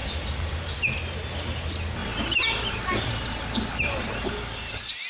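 Small birds chirping: a few short, separate calls about a second apart, with fainter twittering behind them, over a low steady background rumble that cuts off shortly before the end.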